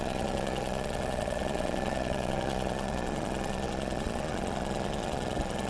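Small fishing boat's outboard motor running steadily at close range, under way on the water.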